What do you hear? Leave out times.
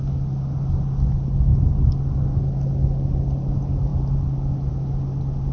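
Wind rumbling on the microphone over a steady low hum.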